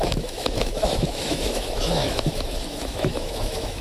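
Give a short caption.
Fast river water rushing and sloshing around an overturned car, heard close up through a police body camera's microphone, with scattered knocks and rubbing against the car body.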